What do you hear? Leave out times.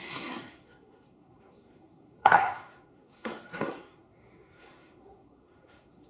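A spatula scraping down the inside of a Thermomix's stainless-steel mixing bowl, with the lid and bowl being handled. Scattered knocks and clunks come with faint scraping between them.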